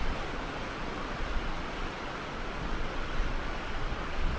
cilaos, ile de la reunion
vent dans conniferes